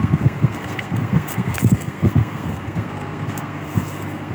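Handling noise from a hand on a spiral sketchbook: irregular soft knocks and a few sharper clicks, over a low steady hum.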